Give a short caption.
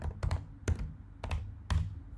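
Computer keyboard typing: about a dozen irregular key clicks while a short filename is typed, over a faint low background hum.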